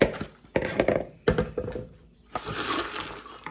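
Several sharp knocks and clinks as a mixing bowl is set down and handled, then a rustle as a metal measuring cup scoops popped popcorn.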